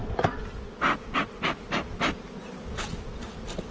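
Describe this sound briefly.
Honeybees buzzing over an open hive box, a steady hum.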